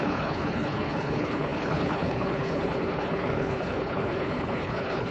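John Deere 9500 combine running steadily close by, a constant diesel engine and machinery sound with several steady tones through it.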